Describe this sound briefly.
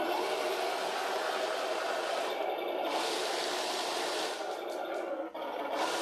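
Radio-controlled full-metal model tanks driving across a wooden floor: electric drive motors and metal gearboxes whirring steadily as the metal tracks run over the boards.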